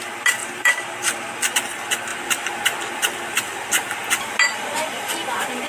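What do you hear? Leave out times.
Brass mortar and pestle (hamandista) pounding whole dried red chillies and panch phoron.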